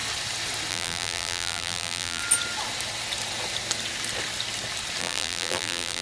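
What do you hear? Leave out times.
Hot dogs and sausages sizzling steadily in a frying pan on a portable gas camp stove.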